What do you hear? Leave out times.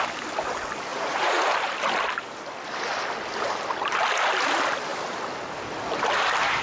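Small waves washing up over a sandy shore.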